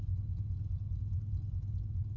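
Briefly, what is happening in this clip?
1978 Suburban engine idling steadily at the tailpipe end.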